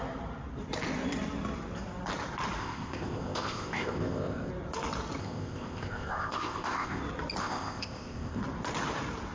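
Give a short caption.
Badminton rackets striking a shuttlecock during doubles rallies.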